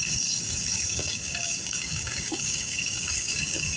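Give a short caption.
Water poured from a plastic bottle over fresh pandan leaves as they are rinsed, with scattered sharp snaps from a wood campfire. A steady high-pitched hiss runs underneath.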